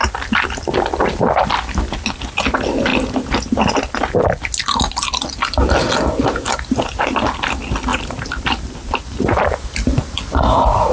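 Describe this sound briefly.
Close-miked chewing of a mouthful of spicy malatang: rapid wet mouth clicks and smacks with some crunching, going on throughout.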